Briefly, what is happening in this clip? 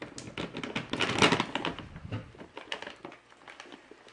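A large plastic bag of chocolate chips crinkling as it is handled, with many small clicks of chips dropping into a plastic measuring cup.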